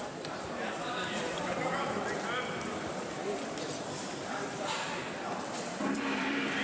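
Many voices talking and calling out at once in a large, echoing sports hall around a judo bout, with several short loud shouts cutting through the hubbub.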